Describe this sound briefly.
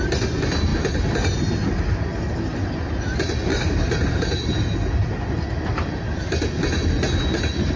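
Freight train of tank cars rolling past: a steady rumble of steel wheels on rail.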